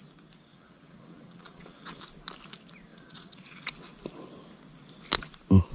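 Insects chirring outdoors, a steady high-pitched buzz, with a few faint clicks and a brief low voice sound near the end.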